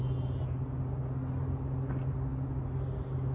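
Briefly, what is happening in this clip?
Steady low outdoor rumble.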